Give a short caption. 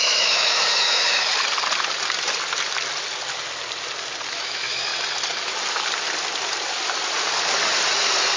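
An off-road vehicle's engine working hard, with a high whine that wavers up and down as the revs change.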